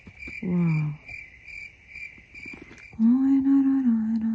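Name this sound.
singing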